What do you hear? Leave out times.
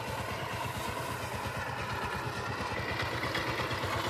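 Single-cylinder diesel engine of a two-wheel power tiller running steadily under load as it pulls a plank leveller: a rapid, even chugging. Its pitch rises and falls a little as the engine speed varies.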